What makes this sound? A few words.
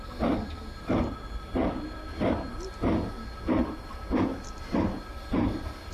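steam locomotive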